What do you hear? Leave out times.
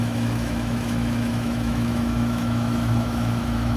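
Steady low machine hum with a constant drone beneath it, unchanging throughout.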